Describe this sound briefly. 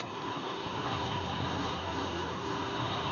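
Milling machine running.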